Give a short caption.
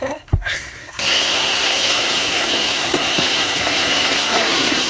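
Robot vacuum cleaner running.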